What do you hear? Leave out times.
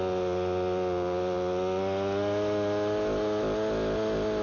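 Alpine Magnum portable stump grinder's engine running at high speed under load while its trenching cutter digs a shallow trench through turf and soil.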